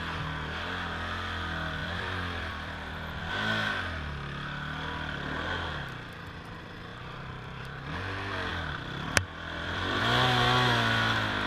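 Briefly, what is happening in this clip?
Honda TRX450R ATV's single-cylinder four-stroke engine idling with a series of quick throttle blips that rise and fall.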